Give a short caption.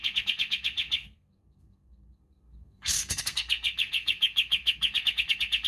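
Caged kapas tembak bulbul singing its 'besetan', a dense, rough, rapid-fire trill of repeated notes. It comes in six bursts with short pauses between them.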